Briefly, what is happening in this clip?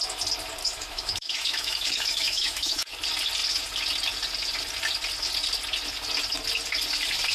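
Coated chicken pieces deep-frying in hot oil in a steel kadai.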